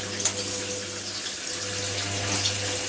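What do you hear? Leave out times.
Hoover Nextra front-loading washing machine tumbling a wash: the drum motor hums steadily while water and wet net curtains slosh and splash inside the drum.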